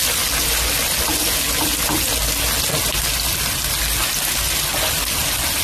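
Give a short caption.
Mung bean pancake batter frying in hot oil in a pan: a steady sizzle with scattered small crackling pops.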